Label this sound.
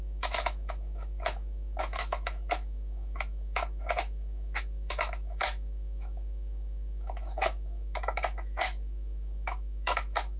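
spanner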